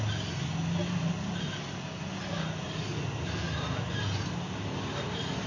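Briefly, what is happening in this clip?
Metal spoon stirring and scraping a thickening glutinous-rice-flour paste in an aluminium pan, with soft repeated scrapes. A steady low hum runs underneath and is the loudest sound.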